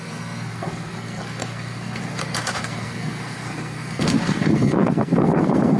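Hyundai R220LC-9A long-reach excavator's six-cylinder diesel engine running steadily. From about four and a half seconds in, a louder, uneven noise comes in as the bucket digs into wet soil and the machine works under load.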